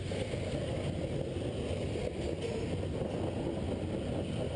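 Freight train's covered hopper cars rolling past on the rails: a loud, steady rumble.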